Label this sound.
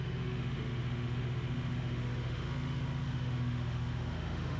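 lawn mower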